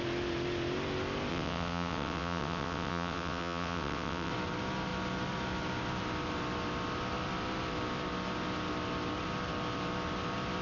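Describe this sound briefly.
Modified mini rod pulling tractor's engine, heard from the driver's seat, running at full throttle.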